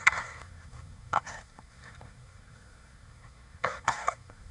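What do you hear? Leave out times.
Knife slicing tomatoes on a wooden cutting board, a few scattered cuts and scrapes. Later, hands scrape and gather the tomato pieces off the board into a clay bowl, with a quick run of small clicks and taps.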